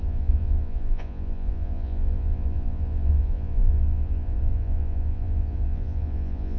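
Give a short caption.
Steady low rumble of a car in stop-and-go traffic, heard from inside the cabin.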